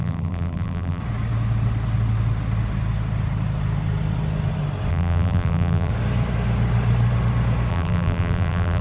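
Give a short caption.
Diesel engine of a cabover semi-truck hauling a house on a trailer, drawing steadily closer and louder.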